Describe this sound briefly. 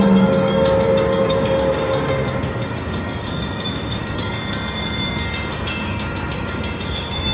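Railroad crossing bells ringing at a steady quick beat while an Amtrak Surfliner passenger train approaches, sounding its multi-note horn in the grade-crossing pattern: two long blasts, a short one.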